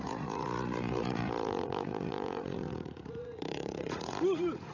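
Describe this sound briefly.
Motorcycle engines revving, their pitch rising and falling over and over.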